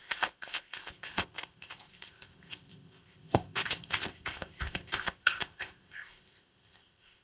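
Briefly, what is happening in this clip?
A deck of tarot cards shuffled by hand.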